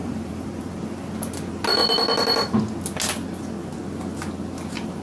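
A measuring spoon rattling quickly against a ceramic bowl with a ringing tone for under a second as turmeric is knocked off it, then a second short clatter and a single click near the end.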